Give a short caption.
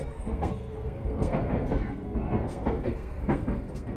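Kintetsu electric train heard from inside the car as it runs and pulls into a station: a low rumble with wheels clacking over rail joints.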